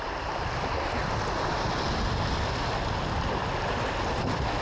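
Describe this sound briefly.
Shallow river water rushing over riffles around a moving canoe, with wind on the microphone and a few light paddle knocks against the hull.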